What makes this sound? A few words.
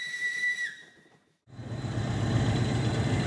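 locomotive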